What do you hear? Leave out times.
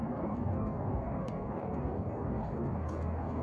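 Steady outdoor background noise: an even low rumbling hiss with a faint hum, no distinct events.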